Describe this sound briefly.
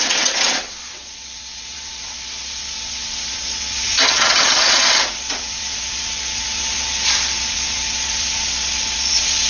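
Marion 91 steam shovel model running on steam: a steady loud hiss with fast mechanical chatter from its small engines.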